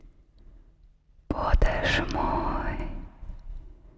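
A person whispering: a breathy hiss that begins about halfway in, with a short click near its start, and fades out over a couple of seconds.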